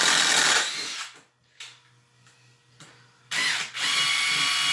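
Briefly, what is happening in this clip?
Cordless impact driver running in two bursts, driving deck screws into wood.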